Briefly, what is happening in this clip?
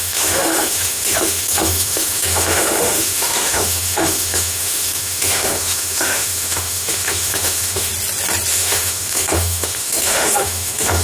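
Chopped onion, garlic, ginger and green chilli frying in mustard oil in a kadai, sizzling steadily, while a spatula stirs and scrapes through them against the pan in frequent short strokes.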